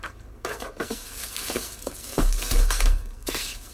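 Bubble wrap crinkling and crackling as a bubble-wrapped shoe box is handled, with a few dull thumps a little past the middle.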